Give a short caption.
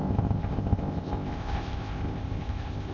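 Wind buffeting an action camera's microphone over water splashing along a Laser dinghy under sail.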